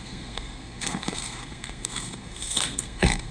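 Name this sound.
card handling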